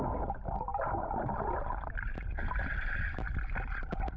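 An orange pumpkin plunging into a swimming pool, heard from under the water: muffled gurgling and churning of water and bubbles as it bobs up to float. The sound cuts off suddenly near the end.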